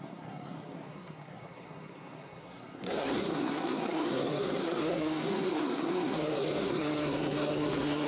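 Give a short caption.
Gasoline engine of a Wood-Mizer LX55 band sawmill running under load as its band blade cuts through a large poplar log.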